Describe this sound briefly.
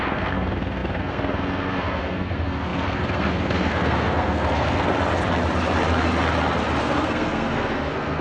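Black Hawk-type (H-60) military helicopter flying over.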